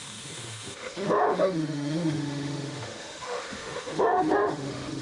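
A dog barking and growling at another dog: a loud bark about a second in, drawn out into a long growl, and another bark about four seconds in. It is warning the other dog off its raised spot, the ordinary rank communication among a pack of farm dogs. Before that, a hiss of water spraying from a leaking hose fitting stops suddenly about a second in.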